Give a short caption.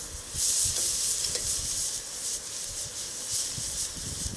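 Honey-marinated chicken strips sizzling on a hot grill over glowing coals: a steady high hiss as the sticky marinade hits the hot bars.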